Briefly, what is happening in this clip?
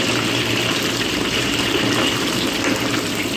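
Battered chicken strips deep-frying in oil in a wok, a steady sizzle.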